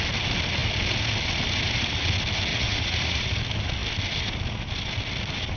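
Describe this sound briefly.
Bass boat's outboard motor running steadily at low speed, with a steady hiss over the low engine rumble.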